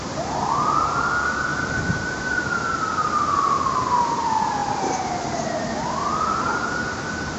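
Emergency vehicle siren wailing: its pitch rises quickly, falls slowly over several seconds, then rises again about five and a half seconds in, over a steady hiss.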